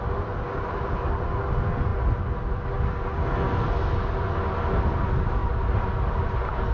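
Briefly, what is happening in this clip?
Riding noise from a Lectric XP folding e-bike moving at a steady pace: wind rumbling on the microphone and tyre noise, with a steady whine held throughout.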